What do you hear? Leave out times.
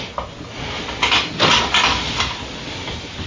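Small screws being worked out of a 3D printer's metal mainboard cover, with irregular small clicks, taps and scrapes of metal on metal.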